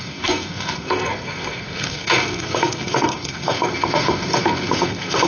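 Metal spatula scraping and tapping on a nonstick tawa while flipping and pressing pancakes, a string of light clicks and scrapes with a few sharper knocks.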